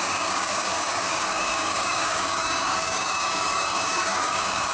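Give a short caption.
Electric heat gun running steadily, its fan giving an even rushing blow with a thin steady whine, as it plays hot air over a frame of sealed honeycomb to melt the wax cappings.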